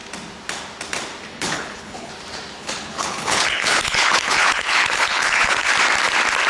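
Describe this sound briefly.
Audience applause.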